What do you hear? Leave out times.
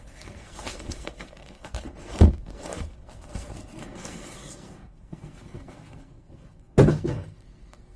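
Cardboard boxes from a case of trading-card boxes being handled, with scattered knocks and rustling.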